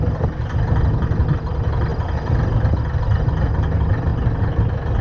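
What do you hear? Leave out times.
Vintage tractor engines idling.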